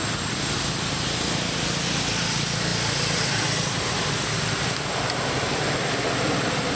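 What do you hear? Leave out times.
Steady, continuous rumble of motor-vehicle traffic, with no single event standing out, and a faint thin high tone held steadily underneath.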